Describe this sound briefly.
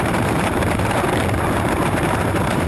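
Unlimited racing hydroplane's turbine engine running flat out, heard from an onboard camera as a loud, steady rush of noise, with wind buffeting the microphone and spray off the hull.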